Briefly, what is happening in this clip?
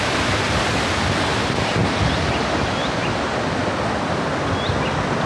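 Steady rush of a waterfall: an even, unbroken noise of falling water.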